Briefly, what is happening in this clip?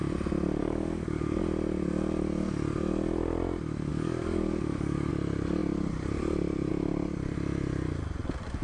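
Kawasaki KLX250's single-cylinder four-stroke engine, fitted with an FMF Q4 exhaust, running as the bike is ridden, the revs rising and falling with the throttle.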